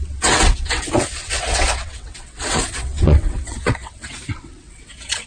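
Soft, irregular rustling and crinkling of dried leaves and plant specimens being sorted by hand in a box, with a few small knocks.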